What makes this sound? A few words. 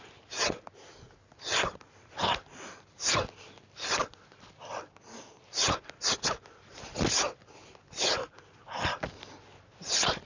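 breathing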